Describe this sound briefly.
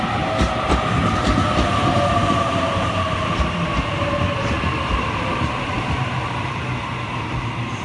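Sydney Trains Waratah (A set) double-deck electric train running close past while arriving at the platform: a heavy rumble with its wheels clattering over the rail joints. The whine of its traction motors falls in pitch as it slows.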